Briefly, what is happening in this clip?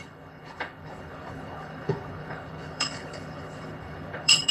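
Utensils and ceramic dishes clinking on a kitchen counter.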